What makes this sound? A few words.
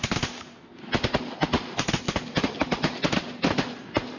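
shotgun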